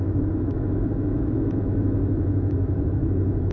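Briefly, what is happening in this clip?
Steady cabin drone of a Diamond DA42's twin engines and propellers in flight, an even low hum that holds at one level.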